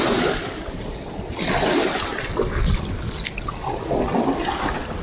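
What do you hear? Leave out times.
Small waves washing in at the water's edge.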